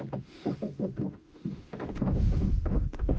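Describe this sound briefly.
Small jon boat moving on a creek: irregular splashes and knocks of water and gear against the hull.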